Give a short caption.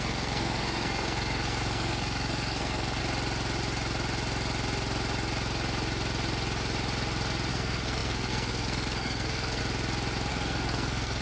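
High-compression diesel engine converted to run on woodgas, running steadily at a constant speed under load and driving a generator by belt.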